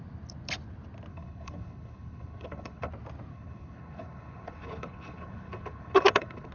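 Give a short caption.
Sharp plastic clicks and knocks as the wing and fuselage of a 3D-printed PLA model plane are handled and pulled apart.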